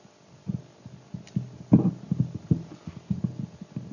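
Microphone handling noise: irregular dull low thumps and rubs, a few a second, as a handheld microphone is passed over and gripped.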